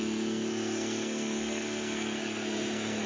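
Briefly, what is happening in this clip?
Modified John Deere pulling tractor's engine running at full throttle while it drags a weight-transfer sled. The engine note climbs in pitch and a high whine rises over it and holds.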